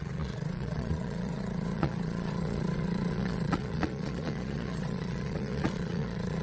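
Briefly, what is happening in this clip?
Motorcycle rickshaw engine running at a steady speed under way.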